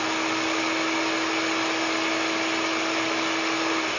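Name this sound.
vacuum cleaner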